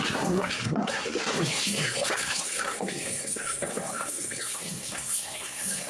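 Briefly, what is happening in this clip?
Water splashing and sloshing in irregular bursts.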